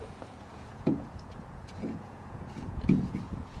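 Three soft, low thumps about a second apart, with a few faint ticks between them.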